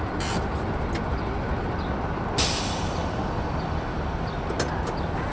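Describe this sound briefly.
Steady traffic noise.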